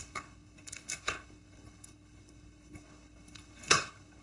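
Knife sliding along a quail's breastbone as the breast meat is filleted off: a few short, faint scrapes and clicks, the loudest just before the end, over a faint steady hum.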